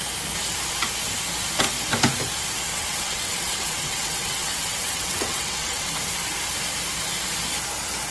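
Kitchen faucet running a steady stream into a stainless steel sink, with a few light knocks from filleting a fish on a board over the sink.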